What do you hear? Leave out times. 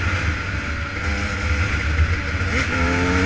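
KTM 300 EXC's single-cylinder two-stroke engine pulling the bike along, its pitch rising and dropping again and again as the rider works the throttle and shifts gears.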